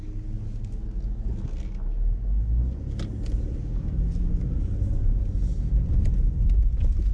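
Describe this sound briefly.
Low, steady rumble of road and engine noise from a car driving along a city street.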